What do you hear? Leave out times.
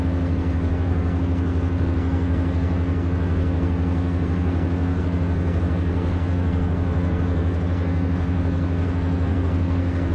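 Rotax 582 two-stroke twin engine of an X'Air Standard microlight running steadily at cruise power, a constant drone that holds one pitch throughout.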